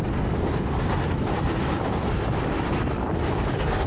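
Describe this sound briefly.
Steady rush of wind and road noise from a moving vehicle, with wind buffeting the microphone.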